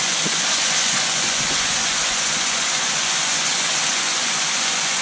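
Ground onion masala sizzling steadily in hot oil in a steel kadhai, left to cook without stirring.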